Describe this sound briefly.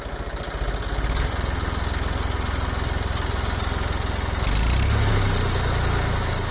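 Tractor engine running steadily.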